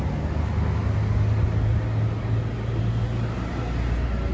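Road traffic: a motor vehicle's engine running nearby, a steady low hum with street noise over it.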